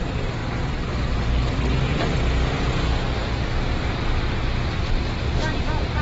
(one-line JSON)
{"title": "Zhengqi N. Rd., Taitung City - Fried chicken shop", "date": "2014-09-06 19:18:00", "description": "In the street, Fried chicken shop, Traffic Sound", "latitude": "22.75", "longitude": "121.15", "altitude": "18", "timezone": "Asia/Taipei"}